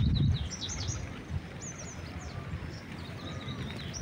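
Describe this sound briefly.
Small birds chirping and twittering in open country, with many short high calls.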